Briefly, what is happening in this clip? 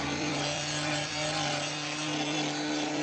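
Handheld electric angle grinder running at steady speed, its disc grinding the steel sill of a car body: a constant motor whine under a harsh rasping of metal, held steady throughout.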